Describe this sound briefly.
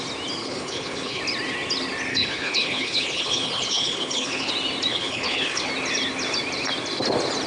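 Small birds chirping and twittering continuously over a faint steady hum.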